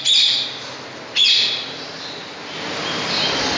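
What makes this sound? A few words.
parakeet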